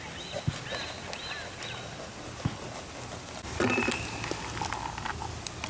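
A bird calling in a quick series of short, repeated whistled notes for about three seconds. A little past the middle comes a sharp clatter of handling, as a bell pepper is cut with a knife at a wooden picnic table.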